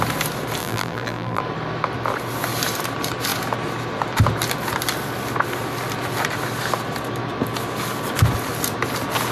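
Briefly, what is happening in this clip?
Waxed brown packing paper crinkling and rustling as a household iron is slid over it and the sheet is handled, with scattered sharp knocks.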